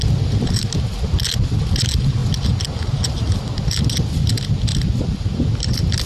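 Footsteps on a park path, a sharp step about every two-thirds of a second, over a steady low rumble of wind and distant traffic.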